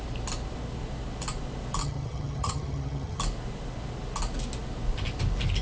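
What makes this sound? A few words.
computer keyboard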